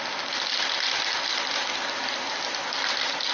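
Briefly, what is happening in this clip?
Plastic vacuum-bagging film crinkling and crackling in many small irregular bursts as hands press and smooth it down over composite molds, over a steady hiss.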